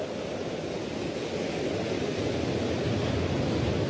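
Sea surf and wind: a steady rushing noise that grows louder and deeper about two seconds in.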